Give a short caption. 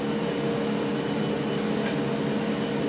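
Motor-driven buffing wheel running with a steady hum as an aluminum radiator is pressed against it for polishing.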